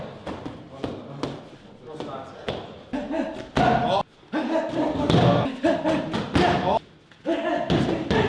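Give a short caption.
Gloved punches landing on focus mitts in quick, irregular combinations: sharp smacks, often two or three close together, with voices between the strikes.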